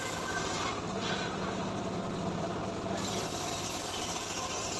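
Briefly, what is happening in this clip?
Homemade circular saw bench ripping mahogany.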